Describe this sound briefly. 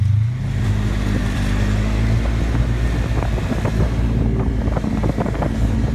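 Yamaha snowmobile running steadily at speed, with wind buffeting the microphone.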